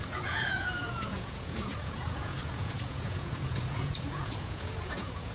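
A chicken gives a single falling call lasting about a second, about half a second in. Scattered sharp clicks and snaps follow, the loudest two near the middle and near the end, over a low steady background hum.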